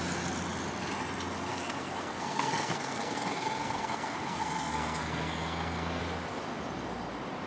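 Jet engine roar from an Airbus A319 climbing just after takeoff, heard from the ground. Under it runs a low steady engine hum that cuts off about six seconds in.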